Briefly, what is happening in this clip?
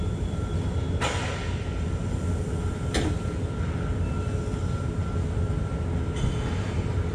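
Diesel heavy equipment running steadily with a low rumble.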